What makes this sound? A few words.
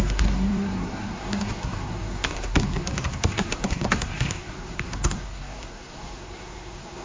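keyboard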